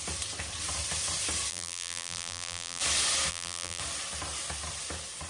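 Wet blended ginger, garlic and green chilli paste sizzling loudly in hot coconut oil with onions and spices in a stainless steel pot. A spatula stirs and scrapes the pot throughout. The hiss swells to its loudest about two and a half seconds in, then eases.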